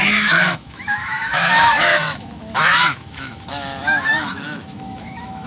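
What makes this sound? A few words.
goose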